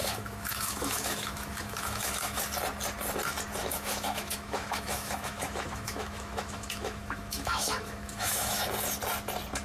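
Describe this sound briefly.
Crispy battered fried chicken being torn apart by hand and eaten close to the microphone: dense, irregular crackling and crunching of the fried coating, with wet tearing of the meat and chewing, over a faint steady low hum.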